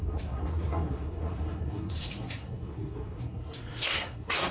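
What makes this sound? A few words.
duct tape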